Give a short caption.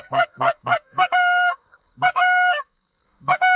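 Canada goose calls blown by hand.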